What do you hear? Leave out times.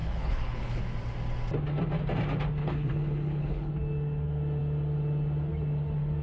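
Tractor engine running as it drives, heard from inside the cab as a low, uneven drone.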